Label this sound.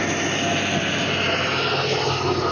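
vehicle engine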